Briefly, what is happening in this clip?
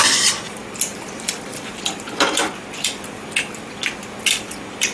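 Close mouth sounds of a man chewing grilled beef.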